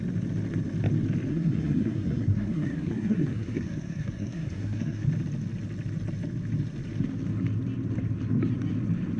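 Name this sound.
ROV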